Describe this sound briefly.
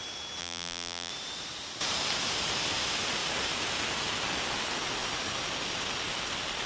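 Cassini spacecraft's radio and plasma wave recording from its dive through the gap between Saturn and its rings, played back as sound: a steady hiss with a faint thin tone slowly rising in pitch.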